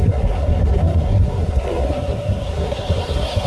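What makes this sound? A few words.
RC boat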